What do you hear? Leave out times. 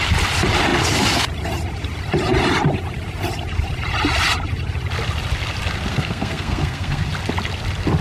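Pellet feed showering onto a pond's surface and a dense shoal of catfish splashing as they feed.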